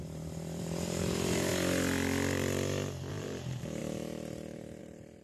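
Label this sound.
motorcycle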